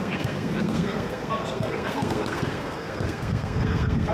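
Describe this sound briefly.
Footballs being kicked and passed back and forth.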